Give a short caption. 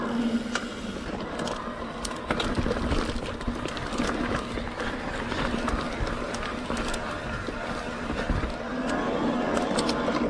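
Mountain bike rolling along dirt singletrack: tyres on the trail, the bike rattling and clicking over bumps, and wind on the microphone, under a steady low hum.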